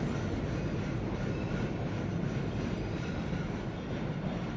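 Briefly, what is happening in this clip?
CTA Budd 2600-series "L" train pulling out of a subway station. A steady hum with faint whining tones comes first.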